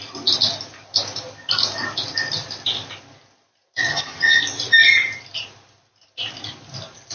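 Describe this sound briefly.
Batter-coated paneer pieces sizzling as they deep-fry in hot oil in a frying pan, the sizzle coming in repeated bursts with short silent gaps between them as more pieces are dropped in one by one.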